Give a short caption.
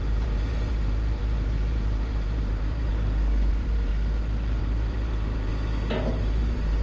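Atlas 140W wheeled excavator's diesel engine running steadily while the operator works the hydraulics.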